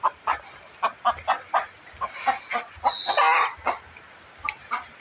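Chickens clucking: short, irregular clucks, with one louder, longer call about three and a half seconds in.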